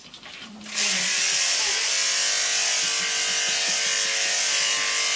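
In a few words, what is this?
electric device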